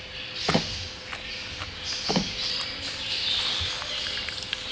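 Fork scraping and mashing the flesh of a halved grapefruit to squeeze out its juice by hand: wet scratching with several sharp little clicks, then the fruit squeezed over a bowl.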